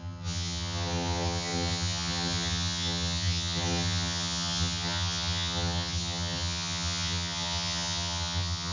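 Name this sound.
spray gun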